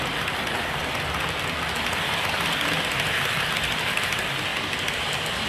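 Model railway passenger coaches rolling past on metal track: a steady rattling hiss of wheels on rails, loudest about two and a half to three and a half seconds in as the last coach goes by, then easing.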